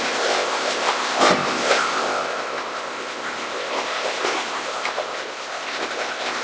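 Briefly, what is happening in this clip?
Sea surf washing on the shore.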